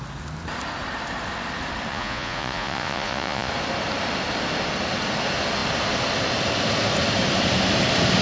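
Northern Class 142 Pacer diesel multiple unit approaching along the track, its engine and wheels on the rails growing steadily louder.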